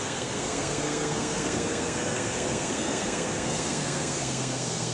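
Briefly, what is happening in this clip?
Yamaha Niken's 847 cc three-cylinder engine rising and falling in pitch several times as the rider accelerates and eases off, under steady wind rush on a camera mounted low on the front suspension.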